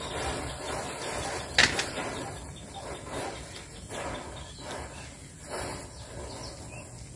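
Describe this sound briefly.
A line of matchsticks burning in a chain.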